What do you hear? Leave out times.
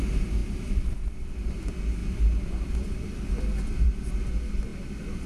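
Cabin noise of a Boeing 757-300 taxiing: a steady low rumble from the jet engines at taxi power and the wheels rolling over the pavement.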